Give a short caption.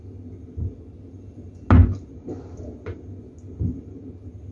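Chinese cleaver slicing down through a soft block of tofu and knocking on a wooden cutting board: about seven sharp knocks, unevenly spaced.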